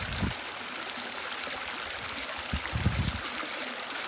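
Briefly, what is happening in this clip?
Small mountain creek running over rocks, a steady rush of water.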